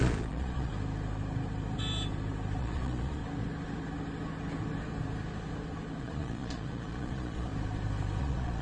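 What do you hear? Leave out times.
A tractor's diesel engine running loud at road speed, heard from the driver's seat.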